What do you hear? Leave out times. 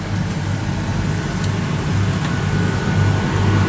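Road traffic noise: a steady rushing hum that grows gradually louder, as of a vehicle approaching.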